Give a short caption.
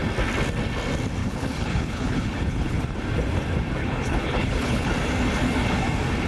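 Deutsche Bahn InterCity coaches rolling past at speed, with a steady rumble of steel wheels on the rails and a few clacks as the wheels run over rail joints.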